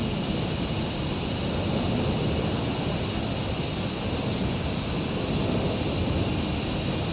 Soundscapes > Nature
Cicadas in Nakameguro, Tokyo
I recorded really loud cicadas around the Meguro River from the window of my office in Nakameguro. You can also hear distant traffic.
cicadas, field-recording, insect, japan, summer, tokyo